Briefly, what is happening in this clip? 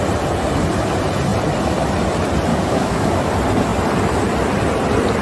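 Mountain stream rushing over boulders.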